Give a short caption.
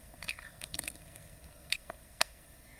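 Hen's eggs being cracked into a steel bowl of flour: a series of short, sharp cracks and clicks of breaking shell.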